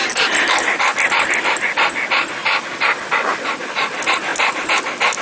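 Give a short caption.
A dog panting hard in excited play, in quick rough breaths that grow louder in stretches.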